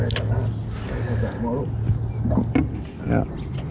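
Electric trolling motor running on spot lock to hold the boat in place, a steady low hum, with a couple of sharp clicks of handling on board.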